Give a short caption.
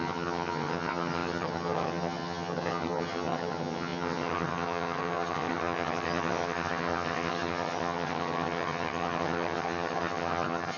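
Egg batter sizzling steadily on a hot flat-top griddle.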